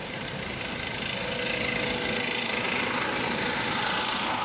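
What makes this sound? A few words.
helicopter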